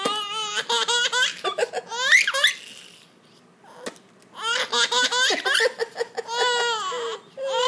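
Baby laughing hard: two long bouts of high-pitched laughter with rising squeals, separated by a pause of about two seconds.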